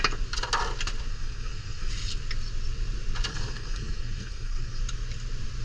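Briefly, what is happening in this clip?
Scattered knocks, clicks and rattles of PVC drain pipe and fittings being handled, over a steady mechanical hum.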